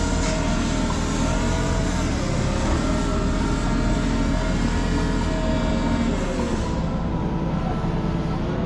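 An engine running steadily, a continuous drone whose pitch wavers slightly.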